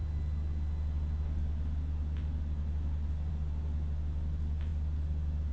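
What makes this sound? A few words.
hum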